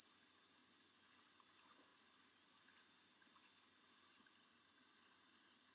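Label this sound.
bird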